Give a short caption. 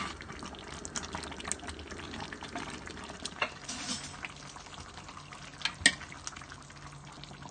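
Thick tomato sauce with meatballs simmering in an enamelled pot, sizzling and spattering with many small pops and clicks.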